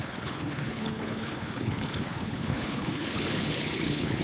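Small motorcycle engine running steadily while riding down a street. From about two seconds in, another motorbike's engine grows louder as it passes close alongside.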